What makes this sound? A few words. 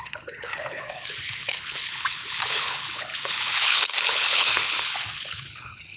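water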